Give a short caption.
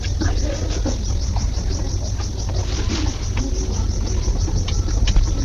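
A steady, high-pitched, rapidly pulsing insect trill runs throughout. Faint chewing and fingers picking rice off a banana leaf come through now and then.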